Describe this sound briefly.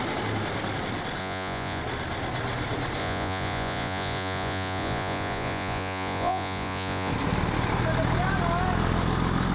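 Diesel engine of an ALn 668 railcar running, heard from the driver's cab.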